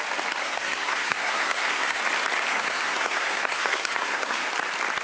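Theatre audience applauding, loud and steady.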